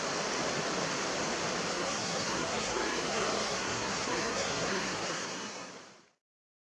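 Steady rush of fast-flowing mountain stream water, with no bird calls heard; it fades out about six seconds in.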